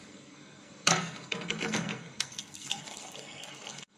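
Water running from a water dispenser's tap into a stainless steel tumbler, starting about a second in with splashing on the metal and stopping abruptly near the end.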